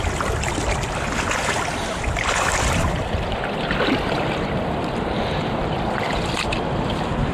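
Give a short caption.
River water rushing and sloshing around a person's legs as he wades through a shallow current toward the bank, in repeated surges with each stride, with wind on the microphone.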